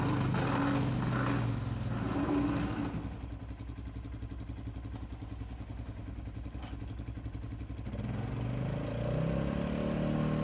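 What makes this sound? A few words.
ATV engine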